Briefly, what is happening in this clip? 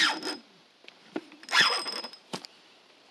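Spinning fishing reel whirring and squealing in four short bursts.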